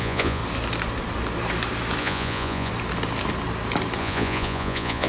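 Scattered light clicks and crinkles of cardboard boxes and plastic fish bags being handled, growing busier near the end as a bag is lifted out, over a steady low hum.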